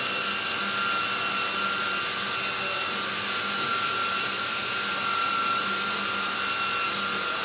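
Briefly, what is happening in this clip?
Biesse Rover 20 CNC router running: a loud, steady high hiss with a spindle whine that swells and fades slightly as the head travels over the panel.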